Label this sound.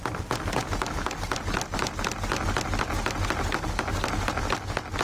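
stone axe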